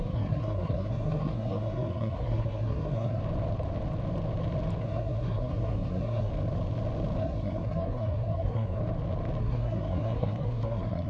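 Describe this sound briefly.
Loud, steady rumble of a bicycle ride, with a constant low hum and no breaks.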